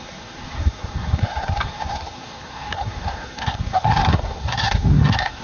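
A large flock of sandhill cranes calling, many rolling, trilling calls overlapping and growing denser in the second half. Bursts of low rumbling noise come and go beneath the calls.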